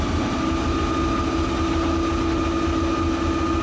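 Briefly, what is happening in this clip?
Cizeta V16T's 6.0-litre V16 engine idling.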